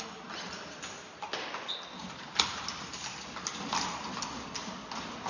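Horse hooves clip-clopping on the stone path of a narrow canyon, an irregular run of sharp clicks, with one louder knock a little under two and a half seconds in.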